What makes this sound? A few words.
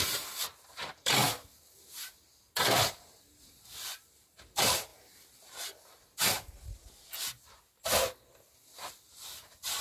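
stone wall building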